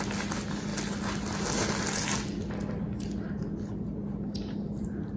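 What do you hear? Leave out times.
Soft, quiet chewing of a mouthful of fried fish sandwich.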